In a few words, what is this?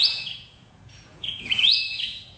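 songbird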